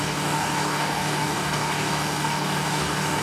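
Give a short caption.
Boxer mini skid steer's engine running steadily at constant speed while its hydraulics work a Bradco 3265 backhoe attachment, the boom and bucket moving.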